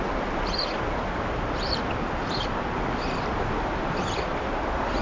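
River current rushing steadily over a shallow run, with a small bird giving short high chirps about once a second.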